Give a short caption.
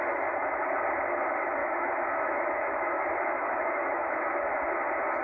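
Tecsun H-501X shortwave receiver in upper-sideband mode putting out steady static hiss through its speaker while it is tuned slowly up around 12.9 MHz. The hiss is thin and muffled, cut to the narrow sideband filter, with no station coming through.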